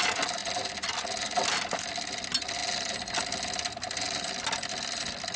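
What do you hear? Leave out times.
Motorized hoist running steadily under load, lifting the hanging engine: a constant whine with a fast rattling of chain and metal clicks.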